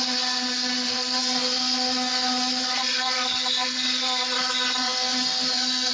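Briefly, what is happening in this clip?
Air-powered cleaning gun with a spinning brush head scrubbing an alloy wheel. It gives a steady pitched hum under a strong hiss of air and spray.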